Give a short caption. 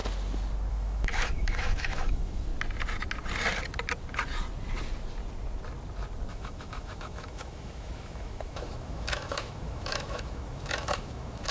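Hand-tool woodwork on a log: scraping and creaking as a hole is bored by hand, with scattered knocks.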